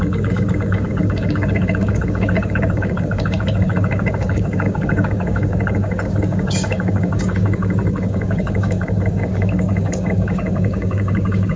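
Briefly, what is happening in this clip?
Yellow ink draining from an upturned bottle into the ink tank of a Canon Pixma G3420 printer.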